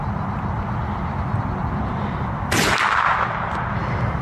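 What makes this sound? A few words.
rifle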